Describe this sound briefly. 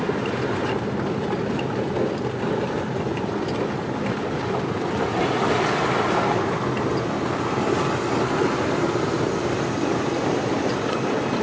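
Road and engine noise heard from inside a moving Mitsubishi car.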